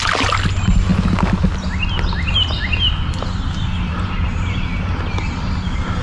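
A brief burst of rustling noise at the very start, then short high bird chirps repeating over a steady low hum.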